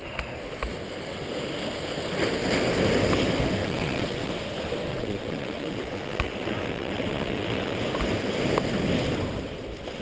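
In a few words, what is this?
wind and surf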